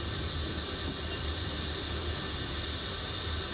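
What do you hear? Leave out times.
Passenger train running on the rails.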